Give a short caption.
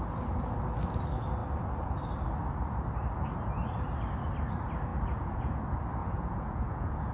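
Steady, high-pitched insect chorus of crickets, unbroken, over a low hiss of outdoor background noise, with faint short chirps now and then.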